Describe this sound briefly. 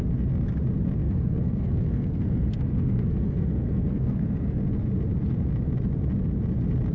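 Steady, loud, low rumble inside the cabin of an Airbus A330-203 in flight, from its GE CF6-80E1A3 turbofan engines and the airflow over the fuselage.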